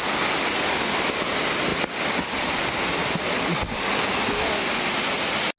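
Waterfall rushing, a loud steady wash of water noise, broken by a brief cut near the end.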